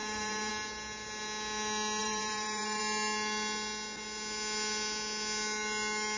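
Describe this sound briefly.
Electric arc welder welding a repair on a motorcycle frame.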